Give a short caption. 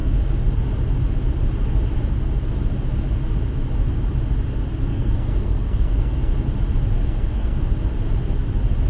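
A car driving, heard from inside the cabin: a steady low rumble of tyres and engine.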